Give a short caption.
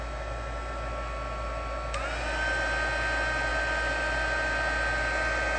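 Handheld embossing heat tool blowing hot air over watercoloured card stock to dry the paint.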